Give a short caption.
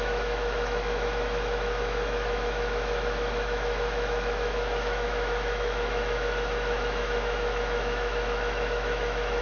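Steady electrical hum with one constant mid-pitched tone over a low drone, from the bench equipment running during microscope soldering.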